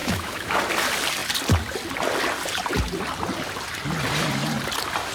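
Swimming-pool water lapping and sloshing right at the microphone, a steady wash of noise, with a couple of dull knocks about one and a half and two and a half seconds in.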